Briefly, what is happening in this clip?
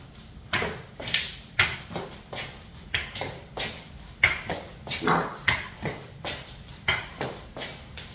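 Slow, uneven footsteps of a stroke survivor walking with a metal forearm crutch on a laminate floor.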